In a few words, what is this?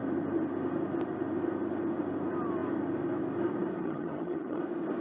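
boat engine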